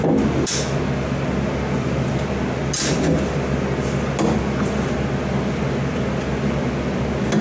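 A handful of short, sharp clicks and knocks, scattered a second or more apart, as a cordless drill and a plastic mounting plate are handled against a wall, over a steady low hum. The drill's motor is not run.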